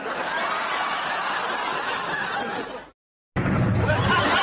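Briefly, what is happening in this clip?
Audience laughter from a laugh track, many voices at once.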